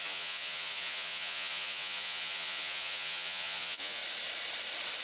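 Floured cube steaks frying in hot oil in a skillet: a steady, loud sizzle, with a brief dropout about three and a half seconds in.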